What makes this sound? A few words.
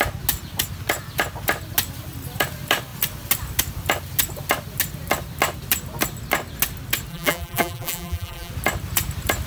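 knife chopping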